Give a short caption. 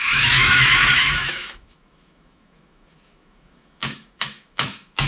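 Small LEGO electric motors in a motorized LEGO Technic garbage truck.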